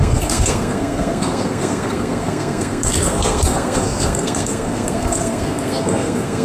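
Close-miked eating by hand: soft wet chewing and mouth sounds, with scattered faint clicks and soft thumps as fingers work food on a plate.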